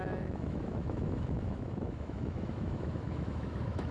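Steady wind rush and buffeting on the microphone of a phone held up on a moving motorcycle, mixed with engine and road noise.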